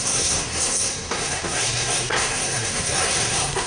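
Chalk writing on a blackboard: faint scratching and light taps of the chalk, with one sharper tap a little past halfway.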